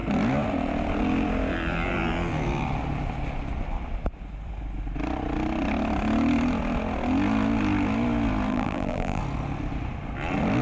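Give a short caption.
Motocross dirt bike engine being ridden hard, its pitch climbing and falling over and over as the throttle is opened and closed.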